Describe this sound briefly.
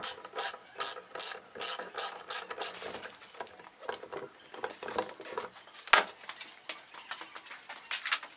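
Scattered metallic clicks and clinks, some in quick runs, from the Hi-Lift jack's mechanism being fitted together and worked by hand during reassembly.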